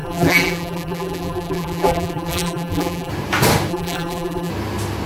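Wooden kitchen cupboard doors being handled: a few short knocks and clatters, the loudest a little past halfway, over a steady low hum.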